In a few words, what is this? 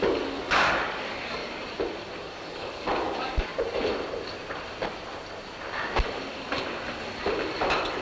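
cricket ball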